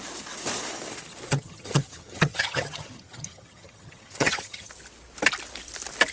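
An axe or ice chisel hacking at river ice, about seven sharp, uneven blows with pauses between them.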